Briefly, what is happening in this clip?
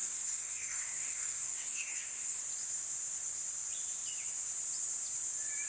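Summer outdoor ambience: a steady, high-pitched insect drone with birds calling in short chirps throughout.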